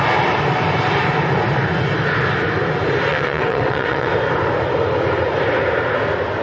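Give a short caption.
Boeing 747-8's four GEnx turbofan engines at high power on the takeoff roll: a loud, steady jet roar.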